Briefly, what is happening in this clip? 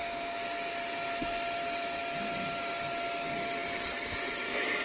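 Inalsa QuickVac dry canister vacuum cleaner running, its nozzle sucking over car floor carpet: a loud, steady rush of air with a constant motor whine.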